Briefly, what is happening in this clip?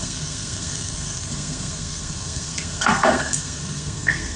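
Nylon spatula scooping cooked okra out of a non-stick pan into a bowl, with scattered short scrapes and taps against the pan and bowl over a faint steady hiss.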